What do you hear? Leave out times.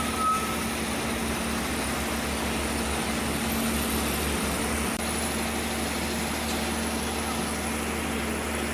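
An engine running steadily, a low even hum that holds the same speed throughout.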